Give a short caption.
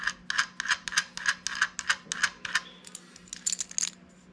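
Metal clicks and clinks of a homemade chain wrench's roller chain and steel handle being handled around a nut held in a vise.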